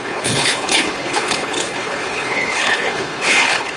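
Liebherr R926 excavator running steadily while its tiltrotator bucket scrapes soil and stone across the slope, giving several short, harsh rasps over the engine, the longest about three and a half seconds in.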